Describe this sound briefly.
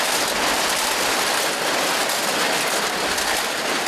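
Dense crackling rattle of many small objects on the performers' costumes shaken as they move.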